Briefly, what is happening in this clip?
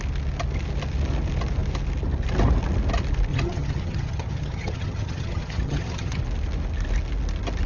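Heavy rain striking the roof and windshield of a moving vehicle: a dense, rapid patter of drops over the steady low rumble of the vehicle driving on a dirt track.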